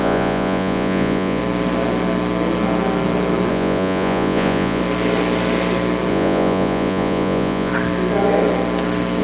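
Steady electrical mains hum with many overtones over a light hiss, unchanging throughout.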